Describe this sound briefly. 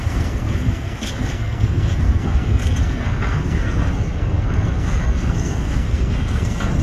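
Class 66 diesel locomotive's two-stroke V12 engine running with a steady low rumble as the locomotive creeps slowly along the loop towards the platform.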